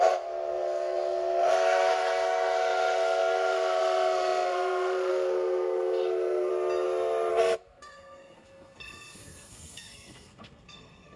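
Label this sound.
steam whistle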